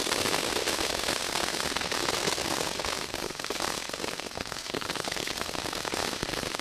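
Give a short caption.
Fireworks crackling.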